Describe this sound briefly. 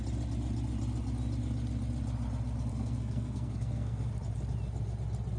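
Ford Landau coupe's V8 engine idling steadily, a low, even rumble.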